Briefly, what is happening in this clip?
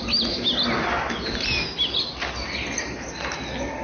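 Small birds chirping and twittering, many short calls overlapping, faint.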